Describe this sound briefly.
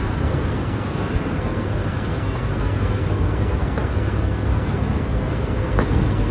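City street traffic noise: a steady low rumble of road traffic, with a few faint clicks.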